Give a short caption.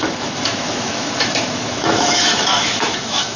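Thick spice masala frying in hot oil in a metal pot, sizzling, while a metal ladle stirs it and scrapes the pot with scattered clicks. The masala is fully fried, the oil separated from it.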